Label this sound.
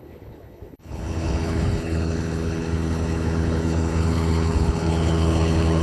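air compressor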